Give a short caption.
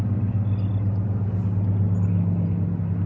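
A steady low hum of an engine running, with a few faint ticks over it.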